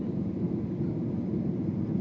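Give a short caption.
Steady, even engine and airflow noise inside the cabin of a low-wing jet airliner descending to land.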